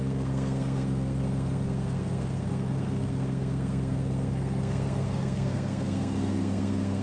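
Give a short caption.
The Catalina PBY-5A's two Pratt & Whitney R-1830 Twin Wasp radial engines running steadily in flight, heard from inside the flight deck. It is a constant low drone whose pitch shifts slightly a few times, over a steady rush of air.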